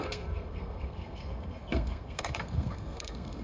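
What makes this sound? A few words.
wood fire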